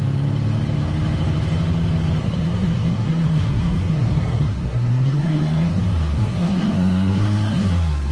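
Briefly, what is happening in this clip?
Side-by-side UTV engine running on a trail.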